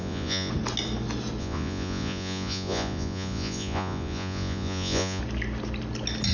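Metal spoons clinking lightly against ceramic soup bowls with quiet chewing as two people eat sujebi soup; a handful of faint clinks spread through, over a steady low hum.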